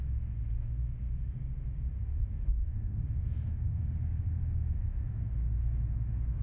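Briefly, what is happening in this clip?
Car driving along a paved highway, heard from inside the cabin: a steady low rumble of engine and tyre road noise, with a few brief swells of hiss.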